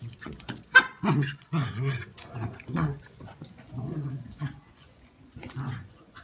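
A Tibetan terrier giving a string of short, low play growls and barks while tugging with a cat, several in quick succession. A single sharp click about half a second in is the loudest sound.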